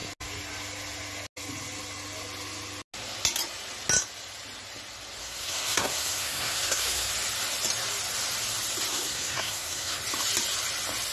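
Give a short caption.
Onion and mutton masala sizzling in a frying pan while it is stirred with a spoon, with the occasional click of the spoon against the pan.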